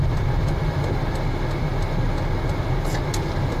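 Steady low rumble of a car driving, heard from inside the cabin through a dashcam, with a few faint ticks about three seconds in.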